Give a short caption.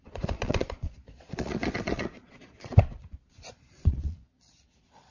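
Close handling noise from hands on a small camera and a white cardboard box: irregular rubbing, scraping and clicking.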